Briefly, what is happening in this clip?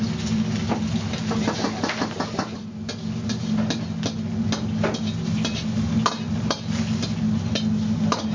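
Beaten egg sizzling in a hot carbon-steel wok as a metal ladle stirs and scrapes it, with frequent clicks and clanks of the ladle against the wok, over a steady low kitchen hum.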